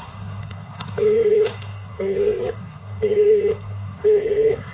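Telephone busy tone on the disconnected line: a steady beep about half a second long, repeating about once a second. The caller's line has dropped.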